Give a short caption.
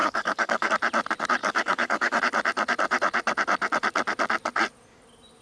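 Small saw blade of a multitool rasping through a piece of wood in rapid short strokes, in two loud bouts.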